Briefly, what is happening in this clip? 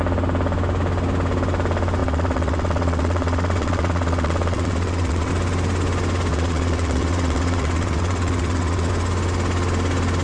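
Light helicopter in flight, heard from inside the cockpit: a steady low drone of engine and rotor.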